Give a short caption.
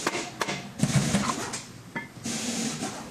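Rusty drum-brake shoe adjuster screw being handled and turned in gloved hands over a metal bench.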